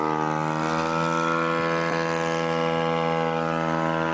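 Single-cylinder Bajaj Pulsar motorcycle engine driving a homemade boat, running flat out at full throttle in fifth gear: a steady droning note that climbs slightly in pitch over the first second and then holds.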